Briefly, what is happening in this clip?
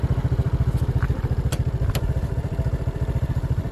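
Motorbike engine running with a rapid low putter.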